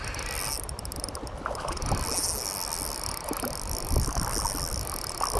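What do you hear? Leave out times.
Spinning reel being cranked as a small yellowfin whiting is wound in, a steady high whir over wind and water sloshing.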